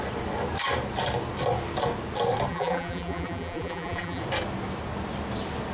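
Small metallic clicks and clinks of a screwdriver and loose parts on a Briggs & Stratton carburetor being taken apart. A sharp click comes about half a second in, a quick run of clicks follows over the next two seconds, then one faint click.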